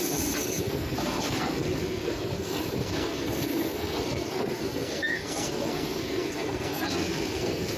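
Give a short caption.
Open freight wagons of an Indian Railways goods train rolling past close by, their wheels rumbling and clattering over the rail joints.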